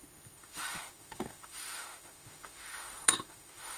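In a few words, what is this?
cat brush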